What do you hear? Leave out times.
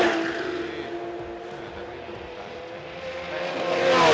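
Nissan GT-R R35 drag car running at full throttle down the strip with a steady, high engine note.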